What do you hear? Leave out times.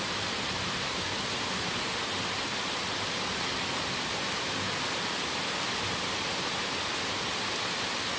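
Heavy thunderstorm rain falling steadily, an even hiss.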